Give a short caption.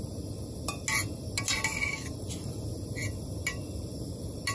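Metal spoon stirring soup in a stainless steel pot, clinking against the pot's side about a dozen times at irregular intervals, each clink short with a brief ring, over a steady background hiss.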